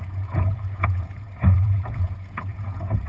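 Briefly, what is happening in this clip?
Wind buffeting the microphone and water rushing along the hull of a Lightning-class sailboat under way, in uneven low gusts.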